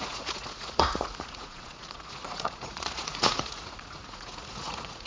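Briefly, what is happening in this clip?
Dry leaf litter rustling and crunching as someone works and shifts about on a leaf-covered forest slope, with scattered sharp cracks of twigs or debris at irregular moments.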